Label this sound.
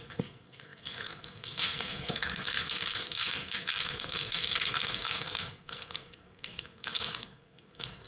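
plastic bag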